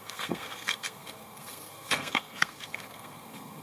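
A narrow metal blade scraping and chipping at a blob of half-cured thinset mortar on Kerdi board, a few short sharp scrapes and clicks, the loudest about two seconds in. The keyed-in mortar is firmly bonded and resists the blade, crumbling rather than popping off.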